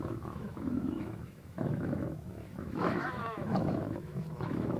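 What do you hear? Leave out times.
Lions growling and snarling at one another while they feed together on a kill, in a string of short harsh bursts one after another.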